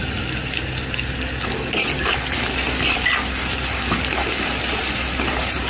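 Ground turmeric and chilli powder sizzling in hot oil in a metal kadai while a metal spatula stirs them. The spatula scrapes across the pan bottom in repeated strokes from about one and a half seconds in.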